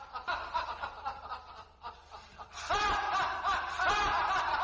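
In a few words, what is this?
laughing voice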